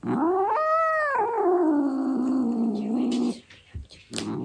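Domestic cat yowling in protest while having its claws trimmed. One long drawn-out yowl rises and then slides down, and a lower, steady moan starts about four seconds in.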